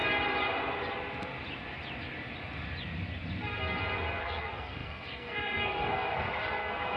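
Metra commuter train's multi-note air horn sounding in long blasts as the train pulls away, over the low rumble of the departing train.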